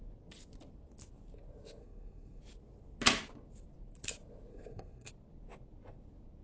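Plastic fineliner pens being handled on a table: light taps and small clicks as one pen is set down and another picked up and uncapped, with one sharp click about three and a half seconds in. Near the end, faint scratching of a fineliner tip writing on paper.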